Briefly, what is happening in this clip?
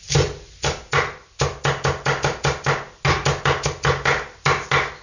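Cleaver chopping garlic cloves on a wooden cutting board.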